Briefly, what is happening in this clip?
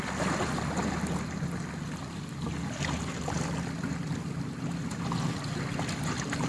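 Steady low engine drone, with light wind noise on the microphone.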